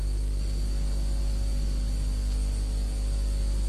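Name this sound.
mains hum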